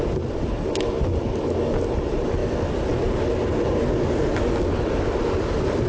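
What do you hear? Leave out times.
Steady wind rush buffeting the microphone of a Sony FDR-X3000 action camera on a road bike riding at about 35 km/h, mixed with tyre and road noise.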